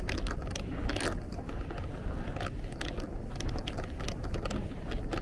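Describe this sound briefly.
Outdoor street ambience: a steady low rumble with frequent sharp taps and clicks at irregular intervals, some a little louder than the rest.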